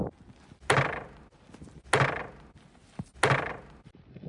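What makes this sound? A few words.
knock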